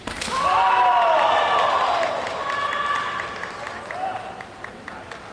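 A sharp crack of a bamboo shinai strike about half a second in, followed at once by a loud, long kiai shout that trails off into shorter shouts. Referees' flags go up afterwards, so this is the sound of a scoring strike.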